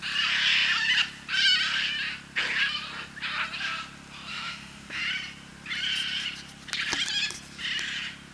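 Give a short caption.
Young European badgers calling at play: a long, irregular run of high squealing calls in short bursts, one after another. A faint steady hum lies underneath.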